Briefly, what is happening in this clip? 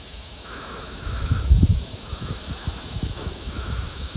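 A steady, high-pitched chorus of insects.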